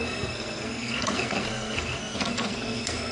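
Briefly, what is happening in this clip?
RepRap 3D printer's stepper motors whining as the print head moves, the pitch jumping and gliding with each change of direction and speed. A few sharp clicks come through.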